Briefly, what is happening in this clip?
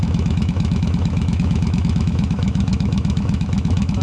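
Yamaha V Star 1300 V-twin running through loud drag pipes while the bike rides along at a steady pace.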